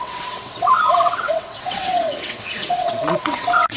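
Birds chirping and singing outdoors: a run of short whistled notes and a brief trill, repeating every half second or so.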